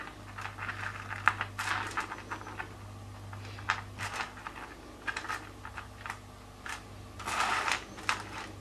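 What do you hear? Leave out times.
Pieces of wet rough opal clicking and clacking against each other as they are picked up, turned and set down by hand. The clicks are irregular.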